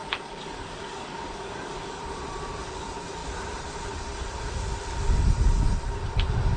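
Bicycle rolling along a road with a steady hum. About four and a half seconds in, loud, uneven wind rumble on the microphone sets in, with a few short clicks.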